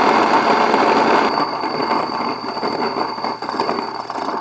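Electric grain mill running as it grinds grain into flour: a steady coarse rushing noise with a held high whine. It drops quieter about one and a half seconds in and cuts off suddenly near the end.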